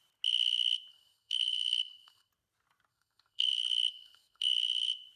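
Fire alarm horn-strobe horn sounding in the temporal-3 evacuation pattern: three half-second blasts of a steady high tone about a second apart, a pause, then three more. It keeps going because the BG-10 pull station that set it off is still latched in alarm, not yet reset.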